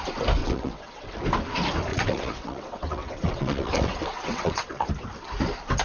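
Wind buffeting the microphone and water moving against the hull of a small fishing boat at sea, with a few sharp knocks.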